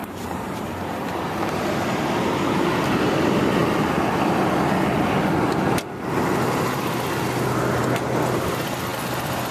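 A 1991 Toyota pickup's 3VZ-E 3.0-litre V6 idling steadily, mixed with handling noise from a camera carried on the move.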